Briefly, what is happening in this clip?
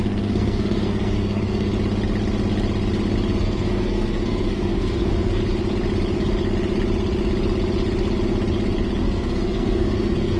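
Suzuki V6 engine of a Titan T-51 Mustang idling on the ground, with a growl through short stack exhaust pipes.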